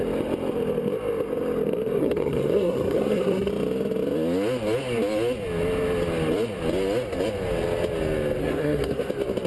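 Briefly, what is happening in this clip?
A 1997 Suzuki RM250's two-stroke single-cylinder engine being ridden hard.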